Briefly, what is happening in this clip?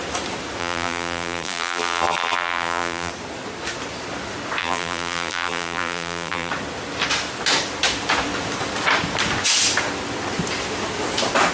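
A sheet of XPEL Prime XR Plus ceramic window tint film rustling and crackling as it is unrolled and spread across a car windshield.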